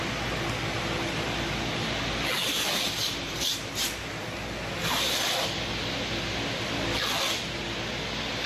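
Grey tape being pulled off the roll and run along the seams of a form: several short rasping pulls, the longest about half a second, the first about two seconds in, over a steady hum.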